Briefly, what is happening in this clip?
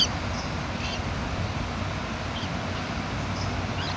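A few short, high animal chirps scattered over a steady background hum.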